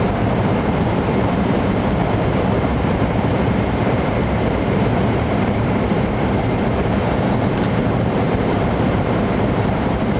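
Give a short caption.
Steady interior running noise of an E5 series Shinkansen at speed, heard inside the passenger cabin while the train runs through a tunnel: an even, unchanging rush of rail and air noise with no breaks.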